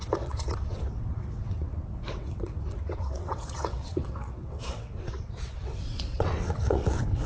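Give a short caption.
Black panther lapping water from a bucket.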